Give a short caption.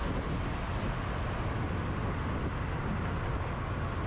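Steady street traffic noise: a continuous low rumble that stays at an even level throughout.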